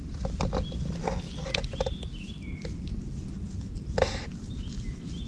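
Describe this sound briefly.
Small birds chirping in the background over a steady low rumble.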